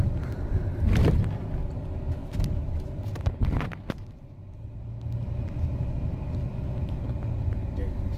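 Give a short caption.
Tour coach running along a city street, heard from inside the cabin: a steady low engine and road rumble.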